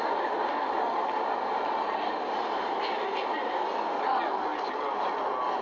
Sound effects > Human sounds and actions
walking around public in mall
walking around inside the mall around the general public.
crowds, mall, people, public